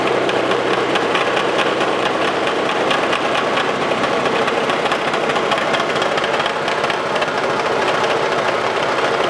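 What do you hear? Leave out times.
Face mill on a Wells Index vertical milling machine taking a steady cut across the tops of two metal tool post holders, the cutter's teeth chattering through the metal as the table feeds.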